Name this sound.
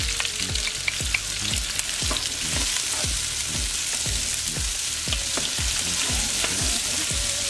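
frying vegetables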